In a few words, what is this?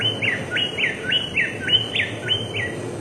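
bird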